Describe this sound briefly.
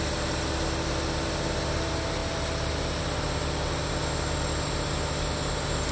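Engine of the lifting rig holding the boat in its slings, running steadily with a low drone.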